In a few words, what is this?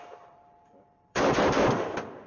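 rifle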